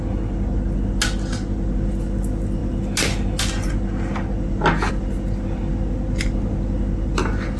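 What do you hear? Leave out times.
Several light, scattered clicks and taps of hands handling fishing line and small tackle on a wooden table, over a steady low hum.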